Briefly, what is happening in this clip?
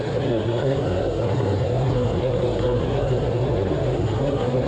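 Steady cockpit noise of a Blue Angels jet in a hard banking turn: an even rush of engine and airflow with a low rumble and a constant whine running through it.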